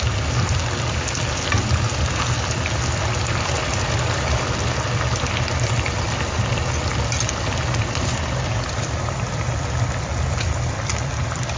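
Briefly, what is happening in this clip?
Bourek pastry rolls frying in a pan of hot oil.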